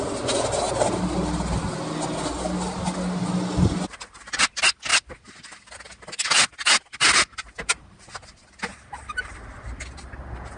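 A steady mechanical hum with a few held tones, cut off abruptly about three and a half seconds in. Then comes a quiet stretch with a series of sharp clicks and knocks, the loudest a cluster about six and a half seconds in, as a wooden articulated camera arm and the camera on it are handled.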